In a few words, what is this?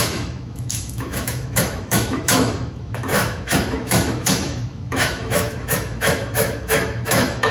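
draw knife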